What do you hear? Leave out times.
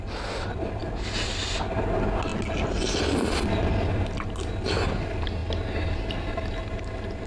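A person slurping up saucy, spicy instant noodles (mie nyemek) and chewing wetly, in several short slurps.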